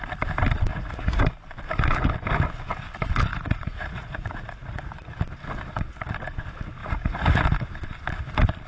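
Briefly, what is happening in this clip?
Mountain bike ridden fast over a dirt trail: a steady rumble of tyres on dirt.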